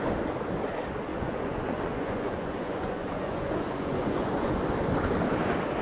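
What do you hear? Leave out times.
Sea surf washing and breaking over shoreline rocks: a steady rushing noise, with wind buffeting the microphone.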